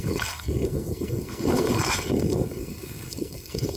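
Wet cast net being hauled up out of shallow canal water: water splashing and running off the net in a few short bursts, the loudest about two seconds in, over a low rumble of wind on the microphone.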